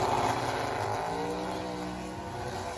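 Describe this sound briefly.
Drag-racing cars doing burnouts.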